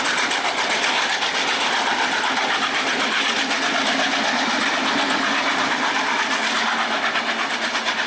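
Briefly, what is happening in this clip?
A train running.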